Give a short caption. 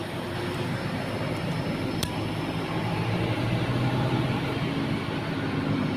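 Motor vehicles passing on the road.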